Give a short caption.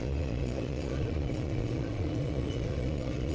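Passenger coaches of an Indian express train rolling past at speed: a steady rumble of wheels on rail.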